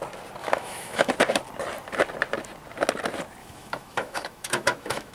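Vinyl siding outside corner trim being flexed and worked into its channel by hand, giving irregular plastic clicks, knocks and scrapes.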